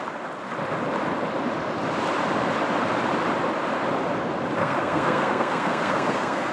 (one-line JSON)
{"title": "Wyspa Sobieszewska, Gdańsk, Poland - Morze ranek", "date": "2015-07-09 04:13:00", "description": "Morze ranek rec. Rafał Kołacki", "latitude": "54.35", "longitude": "18.87", "altitude": "16", "timezone": "Europe/Warsaw"}